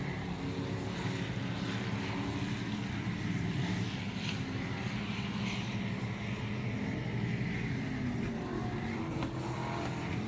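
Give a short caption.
Several street stock race cars running together at racing speed, their engines merging into a loud, steady drone whose pitch rises and falls.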